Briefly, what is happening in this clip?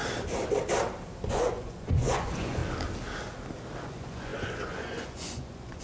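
Paintbrush scrubbing on a stretched canvas.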